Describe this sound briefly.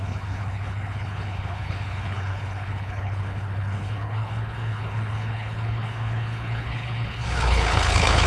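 John Deere 8210T tracked tractor's 8.1-litre six-cylinder diesel running under load while ploughing.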